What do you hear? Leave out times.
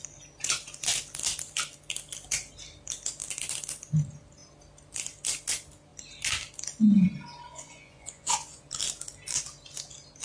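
Close-miked chewing and wet mouth clicks of someone eating rice, fried tilapia and bamboo shoots by hand, irregular and continual.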